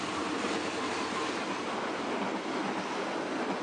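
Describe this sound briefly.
A diesel locomotive's horn blast ending.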